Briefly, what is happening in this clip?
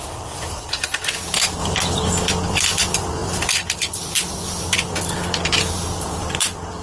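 Steel clutch cover bolts on a BMW K1200 GT motorcycle engine being backed out by hand and clinking against each other in a gloved palm: a run of small metallic clicks and jingles.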